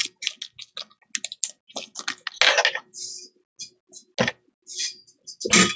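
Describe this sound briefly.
Small parts and tools being handled on a workbench: a run of light clicks and rustles.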